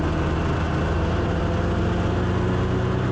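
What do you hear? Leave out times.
Ski-Doo snowmobile engine running as the sled gets under way.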